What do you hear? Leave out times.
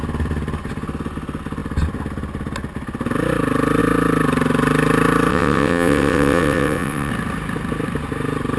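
Dirt bike engine running at low trail speed.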